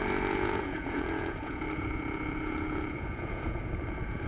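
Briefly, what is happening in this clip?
Motorcycle engine under way with steady road and wind noise.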